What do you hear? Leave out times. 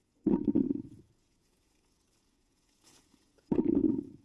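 Handfuls of freshly picked currants dropped into a bucket, heard from inside the bucket.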